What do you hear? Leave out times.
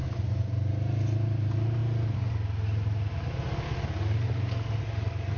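Side-by-side UTV's engine running steadily while driving, heard from on board.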